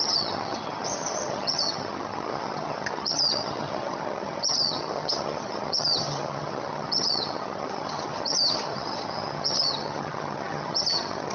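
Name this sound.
bird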